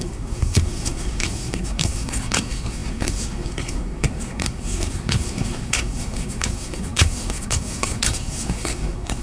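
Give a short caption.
Stack of 2018 Topps Heritage baseball cards being handled: cards sorted through by hand, slid apart and set down on the table, making many small clicks and rustles over a faint steady hum.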